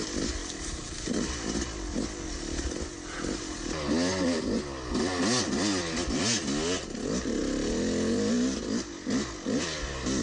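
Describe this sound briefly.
Yamaha dirt bike engine being ridden hard along a dirt trail, revving up and dropping back over and over as the throttle opens and closes.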